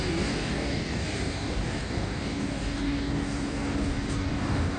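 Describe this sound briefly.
City street traffic: a steady rumble of vehicles.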